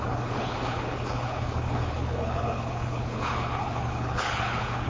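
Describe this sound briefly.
Indoor roller hockey game noise: a steady low hum under scattered clacks of sticks and puck on the rink floor.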